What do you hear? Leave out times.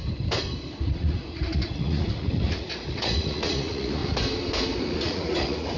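A JR West 115-series electric train running slowly past, its wheels clacking over rail joints in uneven clusters over a low rumble.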